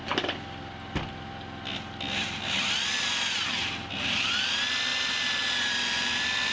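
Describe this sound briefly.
Handheld electric drill boring a twist bit into a thick aluminium gearmotor housing.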